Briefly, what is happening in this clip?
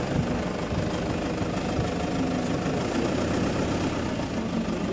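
A heavy engine running steadily at idle.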